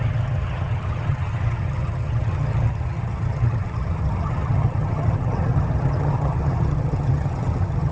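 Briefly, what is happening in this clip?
Airbus A330 twin-engine jetliner at takeoff power, lifting off and climbing away: a steady low jet rumble with a fainter hiss above it.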